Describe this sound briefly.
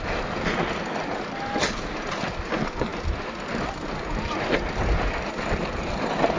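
Mountain bike rolling downhill over loose gravel and rocks: a continuous crunch and rumble of tyres on stones, with the bike rattling and knocking over bumps.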